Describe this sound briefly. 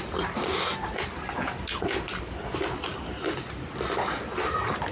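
Close-up eating sounds of a person chewing mouthfuls of rice and mutton curry eaten by hand: many short, irregular wet smacks and clicks.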